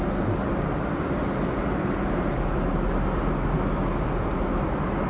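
Steady cabin noise of an airliner in flight: an even rush with no breaks or changes.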